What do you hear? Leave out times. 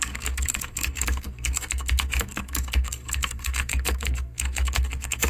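Fast keyboard typing.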